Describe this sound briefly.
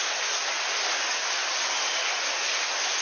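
Steady heavy rain falling, an even unbroken hiss.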